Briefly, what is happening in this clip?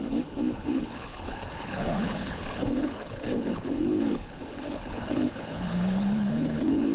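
Dirt bike engine riding a wooded trail, revving up and down constantly as the throttle is worked.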